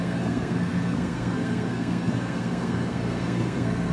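Steady low hum with a faint even hiss: room background noise, with no distinct events.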